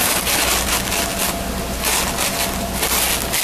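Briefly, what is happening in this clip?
Paper beverage napkins rustling and crinkling in short, irregular bursts as accordion-folded layers are pulled out and fanned apart by hand.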